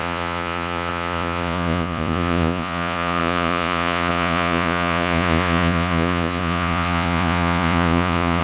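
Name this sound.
truck engine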